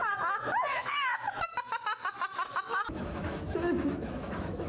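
A person laughing hard, in a run of high, wavering bursts that speed up into short rapid giggles before stopping about three seconds in.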